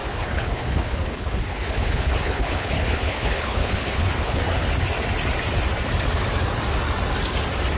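Steady rushing of water from a garden pond's small fountain, over a constant low rumble.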